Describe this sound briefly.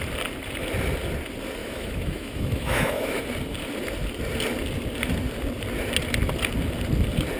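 Wind buffeting the microphone of a mountain biker's camera while rolling down a dirt singletrack, with the mountain bike rattling and knocking over bumps now and then.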